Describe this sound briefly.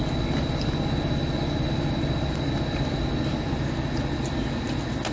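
Inside the cabin of a moving 2007 Dodge Nitro: steady engine and road rumble with the heater blower running. A few short clicks come as the climate control knob is turned through the vent selections.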